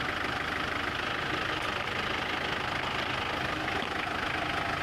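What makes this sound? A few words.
4x4 vehicle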